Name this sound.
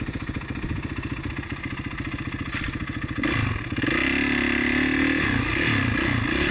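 motorcycle engine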